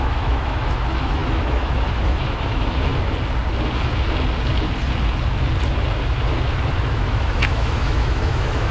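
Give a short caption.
Urban road traffic heard from a moving bicycle: a steady low rumble.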